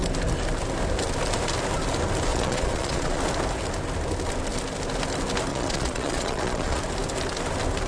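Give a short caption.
Heavy rain pelting a moving passenger train's window, a dense patter of drops over the steady running noise of the train, heard from inside the car.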